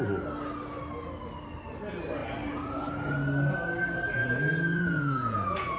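Siren wailing slowly, with the pitch falling, rising again about halfway through, and falling once more near the end. Voices are murmuring underneath.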